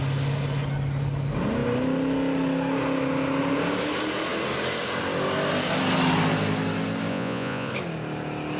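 Chevrolet drag cars' engines revving hard at the start line, holding a steady note, then climbing sharply in pitch as they launch and accelerate away, with tyre squeal at full throttle. The engine note drops near the end as the cars lift off.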